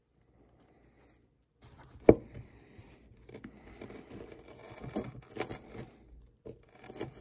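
A small plastic digging tool scraping and chipping at the hard crust of a dig-kit ball. It starts about one and a half seconds in with irregular scratching and small clicks, and a sharp crack soon after the start is the loudest sound.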